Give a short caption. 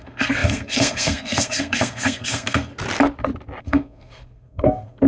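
Radishes being sliced on a plastic mandoline slicer with a hand guard.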